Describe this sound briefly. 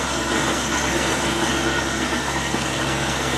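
Borewell drilling rig running steadily: its engine and air compressor make a constant drone while compressed air blows a heavy flow of water up out of the bore around the drill pipe, splashing.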